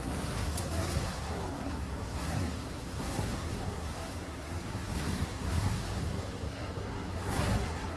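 Street traffic noise: a steady low rumble with cars passing on the road every second or two.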